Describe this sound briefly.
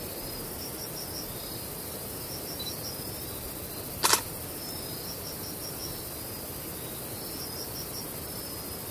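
An insect chirps over and over in short trains of rapid pulses.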